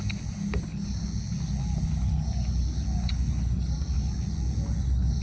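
Close-up chewing of a mouthful of fried tempeh and raw vegetables: a low, uneven mouth rumble with a few sharp crunches. Behind it is a steady high insect buzz.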